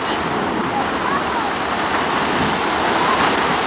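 Crystal Geyser, a cold-water geyser driven by carbon dioxide, erupting: a steady rush of water from the tall jetting column.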